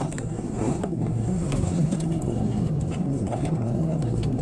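Small boat engine running steadily with an even, low hum.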